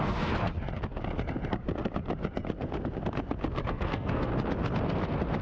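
Skydiving freefall wind rushing and buffeting hard over the camera microphone, with a rapid fluttering from about a second in as the pilot chute is thrown and the parachute deploys.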